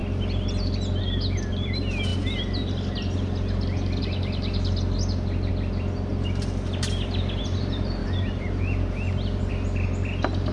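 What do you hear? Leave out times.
Boat's engine running with a steady low hum as the boat cruises, with songbirds chirping and singing over it throughout.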